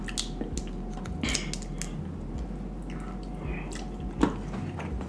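Snow crab legs being picked apart by hand and eaten. Scattered sharp shell cracks and wet, squishy clicks of sauce-coated meat are heard, with chewing.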